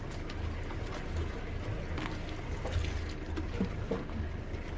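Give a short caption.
Sailboat's inboard diesel engine running steadily at low revs while manoeuvring astern, with a few sharp knocks.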